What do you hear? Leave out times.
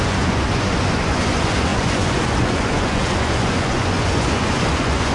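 Fast-flowing river water rushing and churning around concrete bridge piers: a steady rushing noise, heaviest in the low end.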